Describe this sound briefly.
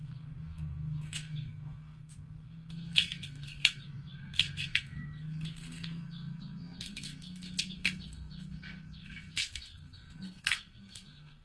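Knife scraping and cutting the skin off young cassava roots: scattered clicks and scrapes over a low steady hum.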